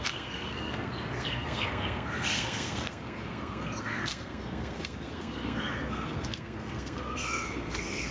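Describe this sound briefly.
Birds chirping: short, repeated calls that rise and fall in pitch, scattered throughout, over faint crunching of steps on dry leaves and dirt.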